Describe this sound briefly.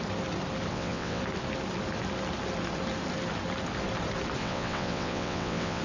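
Steady rain falling, a continuous hiss with faint scattered drop ticks. Under it runs a steady tone held at one pitch throughout, one of the 'Hz frequencies' these affirmation tracks add.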